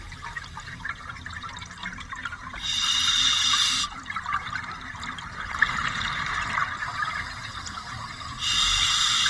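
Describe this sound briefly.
A scuba diver breathing through a regulator underwater.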